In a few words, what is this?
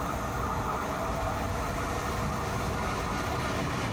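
tram-train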